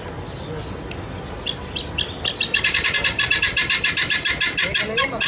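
A bird calling: a rapid run of short, high chirps that starts sparse, speeds up to about eight a second and grows louder, then stops just before the end.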